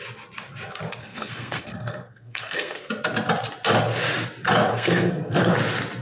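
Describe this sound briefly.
Scissors cutting through stiff brown pattern paper: a run of crisp snips at an uneven pace, with the paper rustling between strokes as the sleeve pattern is cut out along its drafted line.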